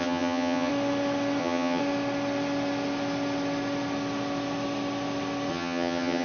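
Haas SL30T CNC lathe running, heard at its open rear electrical cabinet: a steady machine hum with a strong even tone and several higher overtones over a haze of fan-like noise.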